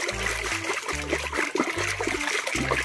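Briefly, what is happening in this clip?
A hand stirring and squelching through thick, foamy muddy water in a plastic tub, with sloshing and trickling.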